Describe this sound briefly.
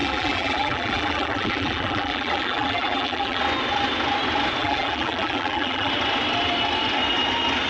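Diesel engine of an ACE F160 pick-and-carry hydra crane running steadily under load while it lifts and carries a suspended truck body.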